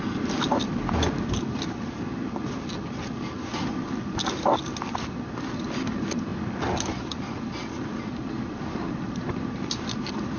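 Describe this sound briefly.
Hand-stitching a tear in the palm of a leather Mizuno Global Elite junior baseball glove: scattered clicks, rustles and scrapes as the leather is handled and a needle and thread are pulled through it. A steady low hum sits underneath.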